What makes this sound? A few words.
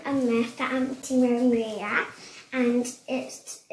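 child voice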